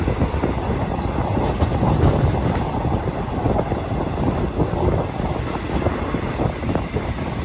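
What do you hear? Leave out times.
Passenger train running along the track, heard from an open carriage window: a steady rush of running noise with the wheels clattering on the rails.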